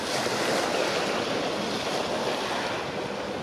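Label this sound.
wind and waves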